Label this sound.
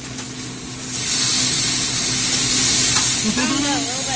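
sizzling food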